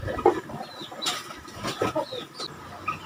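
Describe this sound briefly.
Birds peeping: many short, falling chirps, faint. A few sharp knocks from a wooden spatula and a glass pan lid being handled.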